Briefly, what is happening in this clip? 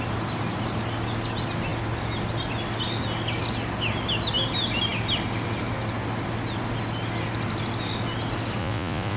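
Small songbirds chirping and singing in short phrases and quick trills, heard faintly over a steady low hum.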